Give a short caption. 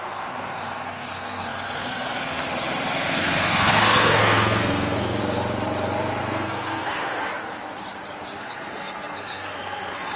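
Motor vehicles passing on the road.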